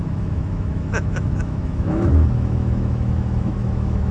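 Dodge Charger Scat Pack's 392 HEMI V8 cruising at highway speed, heard from inside the cabin as a steady low drone mixed with road noise. The engine note swells briefly and grows more distinct about two seconds in.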